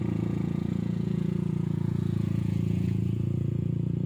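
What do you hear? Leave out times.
Engines of road vehicles running close by.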